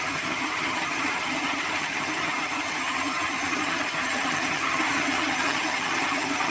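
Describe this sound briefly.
Band sawmill cutting lengthwise through an acacia log: a steady hum of the blade and drive under the dense hiss of the blade in the wood.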